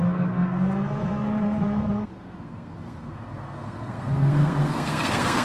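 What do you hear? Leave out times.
Audi A3 quattro hatchback rally car accelerating hard. Its engine note climbs and drops back at each gear change.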